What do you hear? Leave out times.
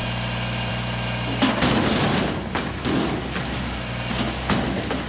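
Kubota BX23S compact tractor's three-cylinder diesel starting up and settling into a steady run.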